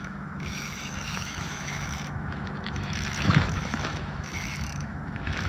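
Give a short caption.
A small spinning reel being cranked in stretches, its gears whirring, as a hooked fish is reeled in on a bent ice-fishing rod.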